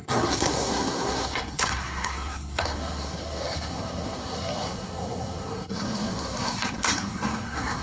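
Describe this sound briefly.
Skateboard on a concrete skatepark: urethane wheels rolling.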